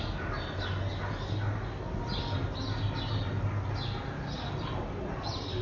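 Dry-erase marker squeaking and scratching on a whiteboard as words are written: short high strokes in quick clusters, over a low steady hum.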